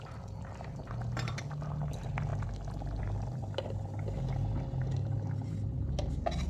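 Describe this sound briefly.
Steel ladle scraping and clinking against an aluminium kadai as a simmering curry is stirred, with several louder clanks, over the low, steady bubbling of the boiling curry.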